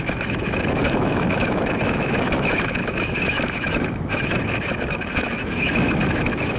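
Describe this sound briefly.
Wind buffeting the microphone of a small camera hung from a kite line: loud, unsteady rumbling that swells and fades, with a steady high-pitched whine running through it.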